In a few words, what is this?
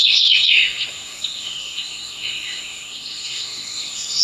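songbird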